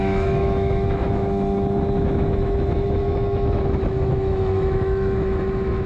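Small tiller outboard motor on an inflatable skiff running at steady high revs, a constant pitched drone, with the boat planing fast over the rush of water and wind.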